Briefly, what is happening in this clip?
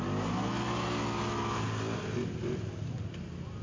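Side-by-side UTV engines, a CFMOTO ZForce 950 Sport and a Polaris RZR, revving hard as they race. The pitch climbs and drops again and again as the drivers accelerate and back off over the jumps.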